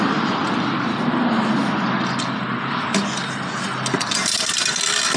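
Stunt scooter on skatepark concrete: a steady low rumble, then near the end a quick run of rattling clicks and one sharp clack of the scooter striking the ground.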